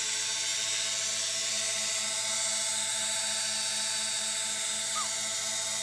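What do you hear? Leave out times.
Align T-Rex 450 electric RC helicopter hovering: a steady whine from its electric motor and a hiss from the spinning rotor.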